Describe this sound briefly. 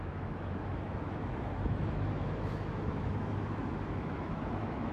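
Steady city street traffic noise, with cars passing on the road.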